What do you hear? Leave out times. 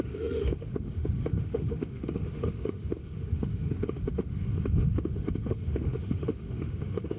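Heavy rain falling on a tent's rain fly: a dense, steady patter of drops over a low rumble, with a few louder swells.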